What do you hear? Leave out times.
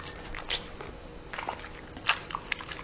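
A corgi biting and chewing raw bok choy, in three spells of crisp, wet crunching with short pauses between.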